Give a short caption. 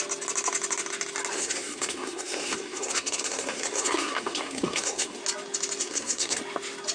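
Pencil scratching on paper in quick, uneven strokes as a portrait is sketched.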